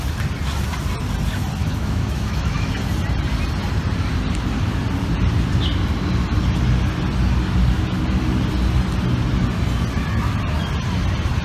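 Steady low rumble of road traffic, with a vehicle engine growing a little louder through the middle.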